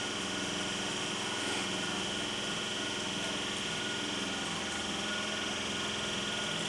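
A standing conventional MEMU electric train humming steadily, its onboard machinery running at a constant pitch with a steady high whine over a low drone.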